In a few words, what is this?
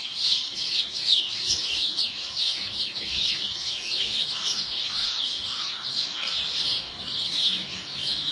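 songbirds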